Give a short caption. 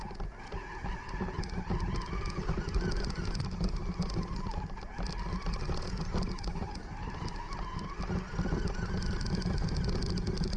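Traxxas 1/16 Summit RC truck's electric motor and geared drivetrain whining.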